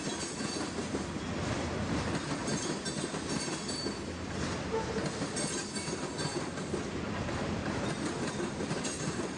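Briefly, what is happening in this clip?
Freight train of open-top coal cars rolling past, a steady loud noise of steel wheels on rail with clacking over rail joints and brief high wheel squeals now and then.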